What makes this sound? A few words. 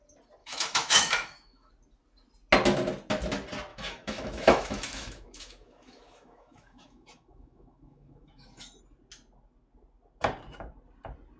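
water tap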